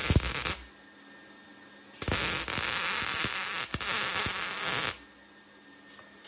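Wire-feed welder arc crackling on a steel car frame: a short burst of under a second, then a steady bead of about three seconds.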